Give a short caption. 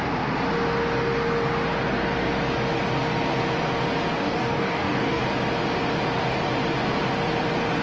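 Laser cutter at work cutting a wooden sheet: a steady rush of air from its exhaust fan and air assist.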